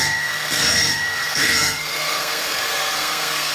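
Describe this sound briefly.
Angle grinder with an abrasive disc grinding a steel tube frame.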